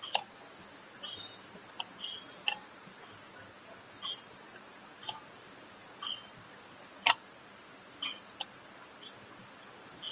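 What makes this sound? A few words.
computer mouse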